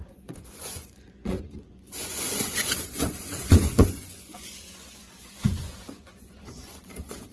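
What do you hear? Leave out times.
Plastic produce bags rustling and crinkling as vegetables are handled in a refrigerator crisper, with scattered knocks and bumps.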